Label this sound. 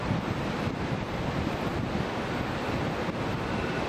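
river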